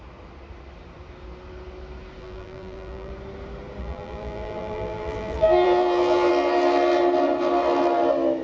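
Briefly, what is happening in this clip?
A pair of vintage 42 class streamliner diesel locomotives (EMD 16-567C two-stroke V16 engines) run through at speed, growing louder as they approach.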